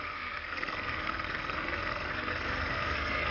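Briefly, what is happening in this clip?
Go-kart engine heard onboard, its pitch climbing as it accelerates along the straights and dropping back when it slows for the corners, several times over. A steady rush of wind noise sits underneath.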